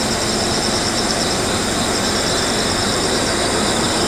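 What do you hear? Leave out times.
A steady chorus of insects chirring, over a low, steady rumble.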